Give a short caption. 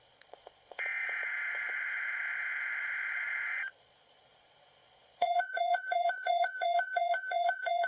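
NOAA Weather Radio SAME alert data: three short buzzy end-of-message bursts.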